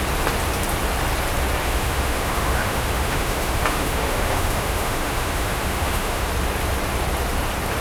Jl. DR. Setiabudhi, Isola, Sukasari, Kota Bandung, Jawa Barat, Indonesia - Indonesian prayer ambience and rain
Recorded with Roland R09 just inside patio doors: afternoon prayer chants are heard after a rain shower, rain resumes, there is some thunder, the prayer chants resume in the rain, and some ambience of the city can be heard.